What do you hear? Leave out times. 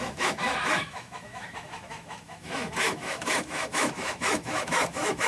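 Hacksaw cutting a thin sheet of 3 mm mahogany plywood by hand, a rasping back-and-forth stroke after stroke.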